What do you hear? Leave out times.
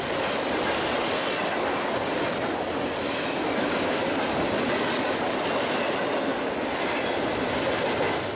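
BNSF double-stack container train's well cars rolling past at speed close by: a steady loud rumble of steel wheels on rail, with repeated clacks as the wheels pass over the track.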